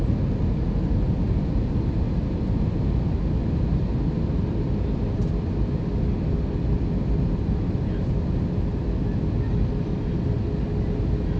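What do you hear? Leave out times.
Steady cabin noise inside an Airbus A321-231 airliner descending on approach: a deep, even rumble of airflow and its IAE V2500 engines.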